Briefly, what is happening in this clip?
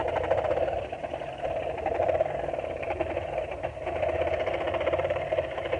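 Porter-Cable scroll saw running steadily, its blade stroking rapidly up and down as it cuts through a thin MDF board fed by hand.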